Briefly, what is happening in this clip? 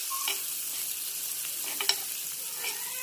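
Sliced onions sizzling in ghee on a tawa, stirred with a metal spoon that clinks and scrapes against the pan several times.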